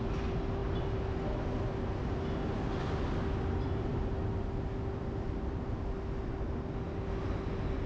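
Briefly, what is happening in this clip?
Steady engine and tyre noise of a car driving slowly, with a constant hum over it.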